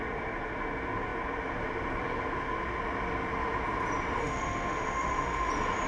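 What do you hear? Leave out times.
Elizabeth line Class 345 electric train heard from inside a carriage: a steady running rumble that grows louder as the train picks up speed.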